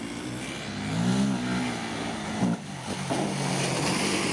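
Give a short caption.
Yamaha sport quad engines revving hard, the pitch climbing and dropping back again and again as the riders work the throttle and shift gears.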